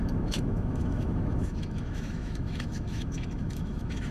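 Small cardboard lip gloss box being opened and handled: a sharp click about half a second in, then light scattered ticks and scrapes of the flaps and packaging over a low steady background noise.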